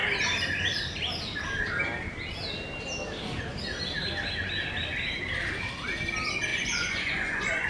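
Several white-rumped shamas singing at once, many short whistled phrases and glides overlapping without a break.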